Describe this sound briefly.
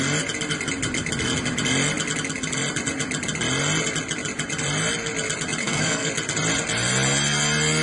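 Small two-stroke Simson motorcycle engine revving in repeated short blips.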